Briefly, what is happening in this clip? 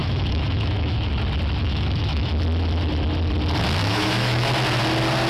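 Two nostalgia drag cars, one a gasser, running loud and steady at the starting line.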